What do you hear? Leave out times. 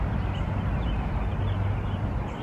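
Outdoor ambience of songbirds: many short chirps scattered over a steady low background rumble.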